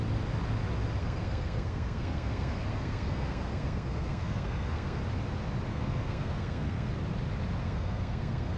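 Honda ST1300's V4 engine running steadily at cruise, with wind rushing over the microphone as the motorcycle rides along.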